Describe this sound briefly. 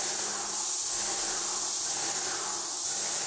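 Airless paint sprayer spraying primer, a loud high hiss.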